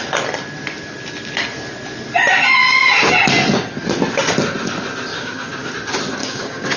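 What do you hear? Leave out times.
Clods of dried, cracked mud on a carpet being pried and broken off with a plastic scraper, giving sharp knocks and crumbling clatter.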